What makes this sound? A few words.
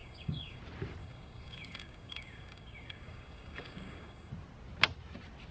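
canoe rib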